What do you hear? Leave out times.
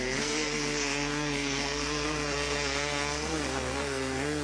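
Dirt bike engine revving hard and held high, its pitch wavering slightly, under load on a steep loose hill climb.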